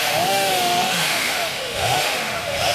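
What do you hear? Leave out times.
Two-stroke chainsaw cutting into a felled conifer trunk.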